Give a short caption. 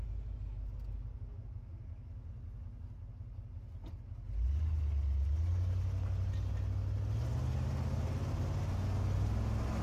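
1970 Ford pickup truck's engine idling, heard from inside the cab, and revved with the gas pedal. There is a quick blip.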